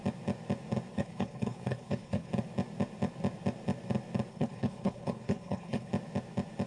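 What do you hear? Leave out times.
Ghost box radio sweep played through a karaoke machine's speaker.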